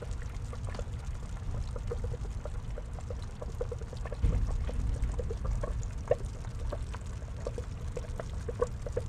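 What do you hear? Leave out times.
Water trickling into a small pond, with many small plinking drops over a low steady rumble.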